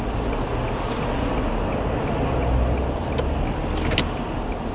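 Motorway traffic passing in the next lane, heard from inside a stationary car as a steady low road rumble that swells about two to three seconds in as a vehicle goes by. A couple of faint clicks come near the end.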